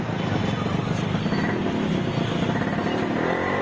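Busy street traffic, with a motorcycle engine passing close near the end, its pitch rising and then falling.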